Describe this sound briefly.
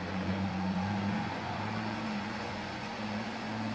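Car engine with a straight-through exhaust (no muffler) running steadily, a low, even drone that holds nearly the same pitch.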